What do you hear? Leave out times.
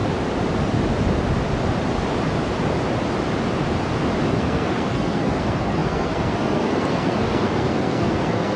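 Typhoon-driven heavy surf: a steady rush of breaking waves mixed with wind, with irregular low gusts buffeting the microphone.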